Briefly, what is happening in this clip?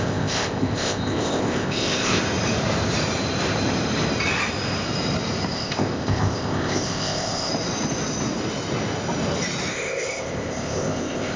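Freight train of autorack cars rolling past close by: a steady rumble and rattle of steel wheels on the rail, with clicks over the rail joints and high-pitched wheel squeal that comes and goes.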